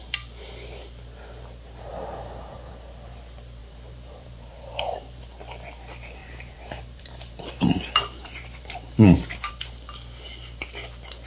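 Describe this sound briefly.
Mostly quiet eating sounds: a spoon clicking faintly against a bowl and soft chewing as a spoonful of stew is tasted.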